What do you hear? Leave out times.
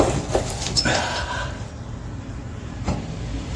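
A man straining to compress a stiff new Bilstein 5100 shock absorber and force it onto its mount: a few scattered knocks and effort noises.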